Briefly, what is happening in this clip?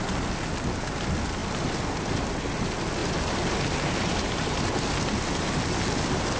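Torrential thunderstorm rain pouring down in a steady, loud hiss.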